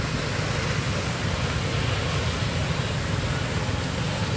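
Steady low background noise with a hiss over it, unchanging throughout, with no distinct calls or knocks.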